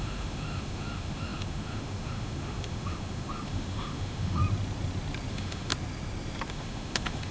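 Gull calling: a steady series of short, evenly spaced notes, about two to three a second, that fades and stops about three and a half seconds in. Two sharp clicks follow near the end, over a low background rumble.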